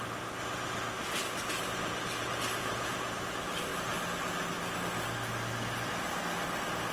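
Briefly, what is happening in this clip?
CrossCountry Voyager diesel multiple unit moving past, its underfloor diesel engines giving a steady low hum that pulses slightly.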